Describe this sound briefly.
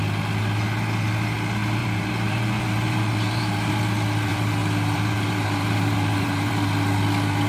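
Sonalika tractor's diesel engine running under load as it pulls a trolley loaded with sand.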